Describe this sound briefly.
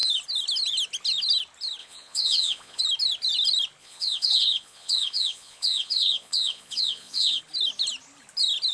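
A colony of kecial kuning white-eyes chirping together. Many short, high, downward-sliding chirps come in quick clusters with brief gaps, without pause.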